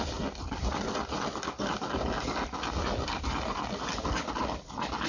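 Dry, ripe wheat stalks rustling and crackling as someone pushes through the standing crop, in uneven bursts.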